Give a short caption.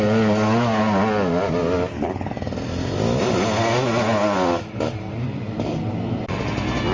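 Several sidecar motocross outfits racing, their engines revving up and down, rising and falling in pitch as the riders work the throttle over the dirt track. More than one engine is heard at once, with brief dips as machines pass.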